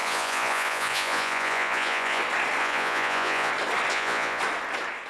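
Audience applauding steadily, dense clapping that fades slightly and then cuts off abruptly near the end.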